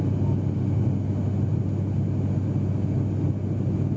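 ATR 72-600's Pratt & Whitney PW127M turboprop engine and propeller running steadily in flight, heard inside the passenger cabin as a loud, even, low drone.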